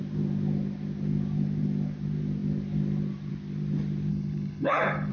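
A single dog bark about four and a half seconds in, short and sharp, over a steady low hum.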